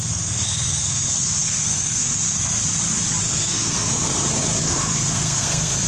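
Steady outdoor background noise: a constant low rumble with an even high hiss above it, and no distinct calls or knocks.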